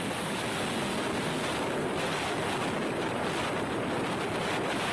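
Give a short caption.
Small motorboat under way: its engine and rushing water under heavy wind noise on the microphone, steady and loud.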